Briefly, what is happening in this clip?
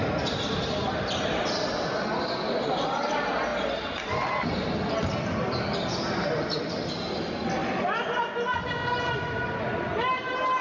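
Basketball game in an echoing gym: the ball bouncing on the court amid constant crowd chatter.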